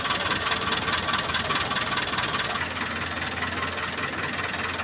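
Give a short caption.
Diesel engine of heavy machinery running steadily.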